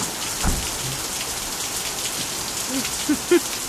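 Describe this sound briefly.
Very heavy tropical-storm rain pouring steadily onto cars and pavement.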